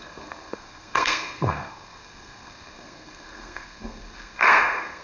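A few sharp slap-like hits: a quick double one about a second in and a louder one near the end, each followed by a short rushing tail.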